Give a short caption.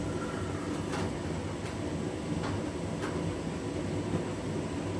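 Hotpoint front-loading washing machine in its wash cycle, its motor running steadily as the drum tumbles a wet load.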